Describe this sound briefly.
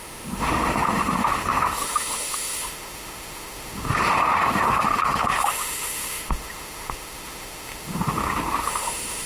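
Scuba diver breathing through a regulator underwater.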